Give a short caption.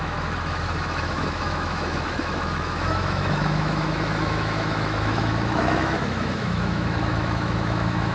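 Massey Ferguson 6499 tractor's six-cylinder diesel engine running, heard from inside the cab. Its engine speed steps up and down several times.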